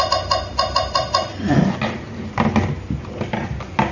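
Recorded hen clucking played through the small speaker of a Miko 2 kids' robot: a quick run of about seven evenly spaced clucks in the first second and a half, followed by looser, softer cackling sounds.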